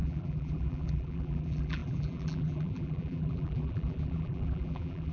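Steady low rumble of a Boeing 737-900's cabin on the ground after landing, engines idling as the airliner taxis, with a few light clicks.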